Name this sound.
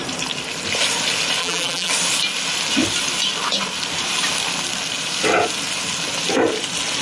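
frying food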